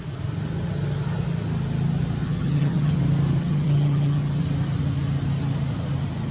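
Low engine hum of a motor vehicle, swelling over a few seconds to its loudest around the middle and then easing off, as a vehicle passing by would.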